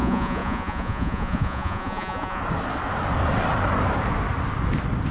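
Steady wind and road noise on a bicycle-borne microphone moving along a road, with traffic sound mixed in.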